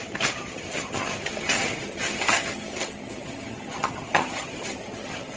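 Plastic parcel wrapping crinkling and rustling in short, irregular bursts as a package is pulled and cut open by hand.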